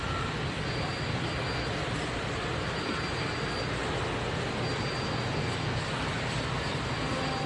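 Steady background noise inside a large warehouse store: an even rush with a constant low hum, typical of the building's ventilation.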